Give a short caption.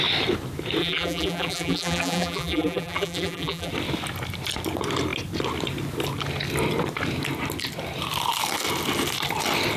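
People biting into and chewing crunchy breaded fried chicken fingers, with many short crisp crunches close to the microphone.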